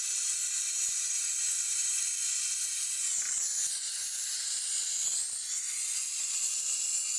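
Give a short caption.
Compressed nitrogen hissing as it is blown through a side-by-side refrigerator's clogged refrigerant tubing to flush out the blockage.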